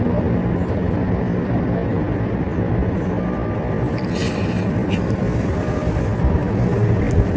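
Steady low background rumble with a few faint clicks about halfway through.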